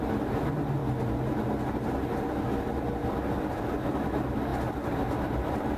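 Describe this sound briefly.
Inside a patrol car's cabin at high highway speed: steady, loud road and wind noise over the engine's drone.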